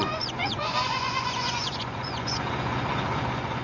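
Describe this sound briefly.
Birds chirping.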